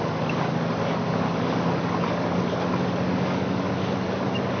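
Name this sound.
truck engine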